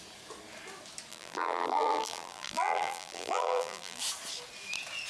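A dog barking three times in quick succession, the first bark drawn out and the next two shorter.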